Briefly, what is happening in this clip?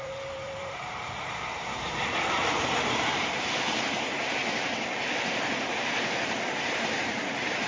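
Parcel train's wagons running past close by, with the wheels clattering on the rails.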